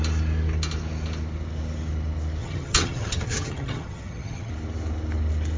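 A few light metallic clinks and taps as an aluminum fence section's rail and pickets are knocked into place at a post, the sharpest about three seconds in. Under them a steady low engine hum.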